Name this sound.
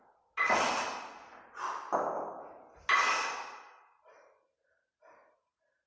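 breathing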